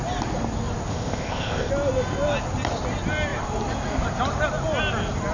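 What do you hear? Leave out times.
Distant voices of players calling across a baseball field, with a few sharp knocks of ball play.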